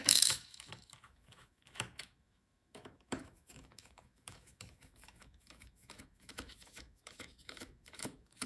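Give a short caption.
Precision screwdriver unscrewing the bottom-case screws of a laptop: a long run of light, irregular clicks and taps from the bit and screws against the case.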